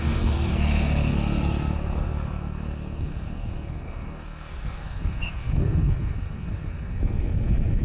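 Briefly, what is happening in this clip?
Cars driving past on a road.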